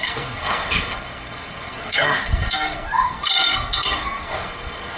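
Metal tongs clinking against the glass bowl and wire rack of a turbo broiler as a roast chicken is turned over. A handful of sharp clinks, the loudest about two seconds in and a quick cluster about three and a half seconds in.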